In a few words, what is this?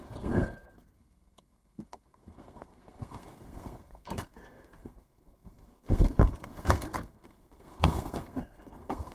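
clothing rustle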